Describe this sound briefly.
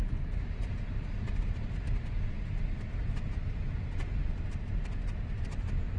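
Wind and road noise of a car driving at speed, heard from inside the cabin.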